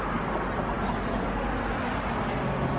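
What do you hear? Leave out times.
Street traffic: a steady wash of passing vehicles.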